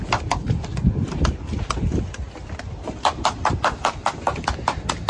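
A series of sharp knocks, scattered at first, then a quick run of about five a second starting about three seconds in.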